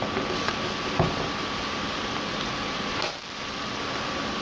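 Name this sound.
plastic toy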